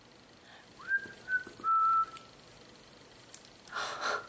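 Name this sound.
whistling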